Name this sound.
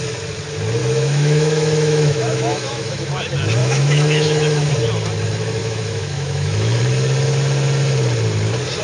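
4x4 engine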